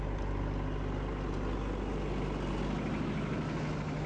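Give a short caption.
A mountain bike rattling and clicking as it rolls fast down a rough road, with tyre rumble and wind buffeting a helmet-mounted camera.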